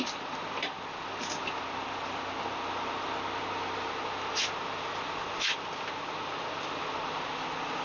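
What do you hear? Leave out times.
A steady mechanical hum with scattered sharp metal clicks and a couple of low knocks while an engine is being lowered out of a car on an engine crane.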